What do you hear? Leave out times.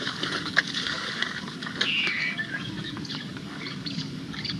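Young elephant's feet splashing and sloshing in a shallow muddy waterhole.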